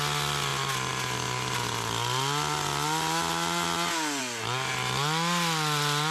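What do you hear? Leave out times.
Gasoline two-stroke chainsaw cutting into a thick round slab of wood.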